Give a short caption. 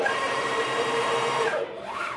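CNC router's stepper motors driving the gantry axes during homing: a steady whine with a pulsing tone that slowly grows louder.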